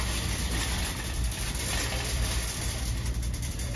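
Busy retail store background noise: a steady low hum and hiss with a few faint clicks and rattles.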